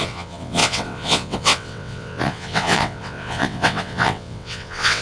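Miniature toy food pieces and a small clear plastic case being handled and set into a display shelf: a dozen or so light clicks and taps at irregular intervals.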